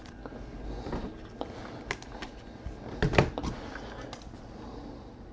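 Light clicks and taps of plastic trading-card holders being handled and set down on a tabletop, with a louder knock about three seconds in.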